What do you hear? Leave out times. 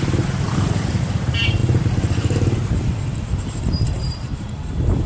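Wind buffeting the microphone and a steady rumble of riding along on an e-bike, with a faint motor hum.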